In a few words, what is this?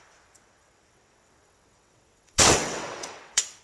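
rifle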